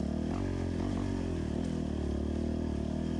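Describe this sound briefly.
Dirt bike engine running on a trail ride, its revs rising and falling with the throttle.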